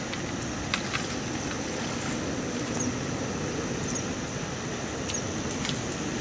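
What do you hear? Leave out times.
Steady high insect chorus trilling, with a finely pulsing note above it, and a few light clicks scattered through.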